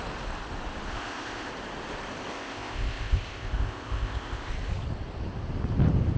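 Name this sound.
wind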